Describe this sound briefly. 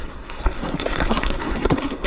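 Cardboard boxes being handled and rummaged through, with irregular knocks and rattles from the boxed metal exhaust parts inside.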